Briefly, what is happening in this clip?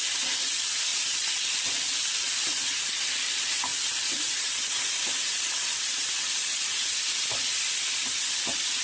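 Chunks of meat frying in a little oil with ginger-garlic paste in a non-stick pan, a steady sizzle, stirred with a spatula that gives a few light ticks against the pan.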